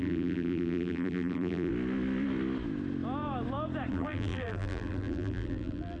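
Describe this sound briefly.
KTM dirt bike's engine running while ridden along a dirt track.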